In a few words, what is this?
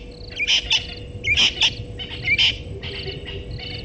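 cricket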